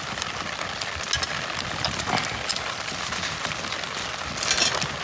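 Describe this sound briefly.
Knife cutting and scraping at a singed goat head: irregular crackling scratches and clicks as the blade works over charred skin and the jawbone.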